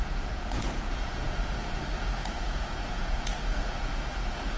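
Computer mouse clicking: a quick double click about half a second in, then two single clicks about a second apart, over a low steady hum.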